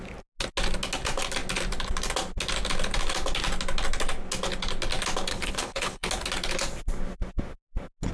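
Fast typing on a computer keyboard: a dense run of key clicks starting about half a second in, with a couple of short pauses.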